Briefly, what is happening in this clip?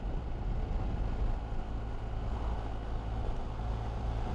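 BMW motorcycle engine running steadily under way, heard from an on-bike camera with heavy wind rumble on the microphone.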